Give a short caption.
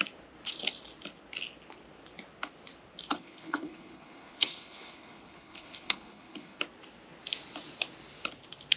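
Young sparrows pecking and cracking seed.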